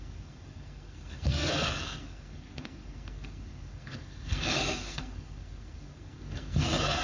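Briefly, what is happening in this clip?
Cotton embroidery thread drawn through 14-count cross stitch fabric.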